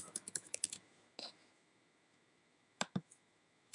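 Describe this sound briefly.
Typing on a computer keyboard.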